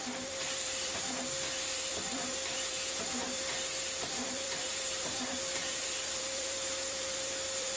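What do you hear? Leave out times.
Daewoo Puma 2000SY CNC turning center running with a steady mechanical whir and hum.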